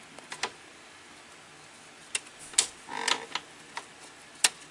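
Scattered light clicks and ticks, about half a dozen, as a cotton swab is worked around the hub of a Sony SL-100 Betamax reel table.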